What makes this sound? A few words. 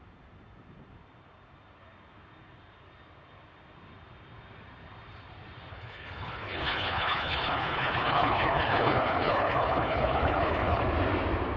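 jet engine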